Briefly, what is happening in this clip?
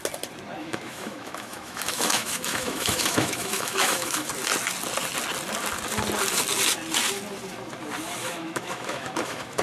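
A cardboard trading-card hobby box being opened and its foil card packs handled: scattered knocks and taps of cardboard on the desk.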